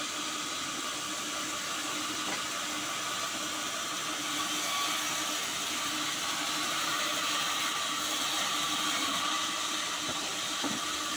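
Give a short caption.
Large vertical bandsaw running steadily, its blade cutting through a sonokeling (Indian rosewood) log: a constant whine over a hiss, growing louder in stretches as the blade bites into the wood.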